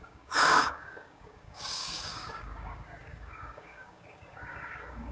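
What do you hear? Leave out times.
A person's forceful breaths.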